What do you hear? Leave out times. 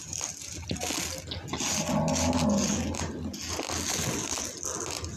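Dry raw basmati rice crunching and rustling, with many small sharp cracks, as the grains are chewed and stirred with a plastic scoop in a steel bowl.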